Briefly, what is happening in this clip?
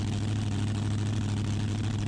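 Front-engine dragster's V8 idling steadily through short open header pipes, loud and unchanging.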